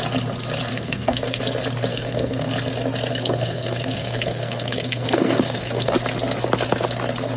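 Water running into the tub of a Giantex portable washing machine as it fills for a full cycle, a steady splashing rush with a low steady hum under it.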